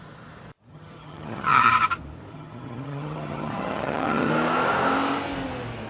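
A short, loud tire squeal about one and a half seconds in, then a car engine accelerating, its pitch rising as the sound swells and then fades as it drives past.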